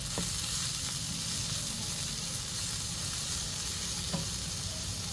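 Bean sprouts and greens sizzling steadily in oil on a large shallow steel pan. A metal spatula scrapes and taps against the pan a couple of times near the start and once more about two-thirds of the way through.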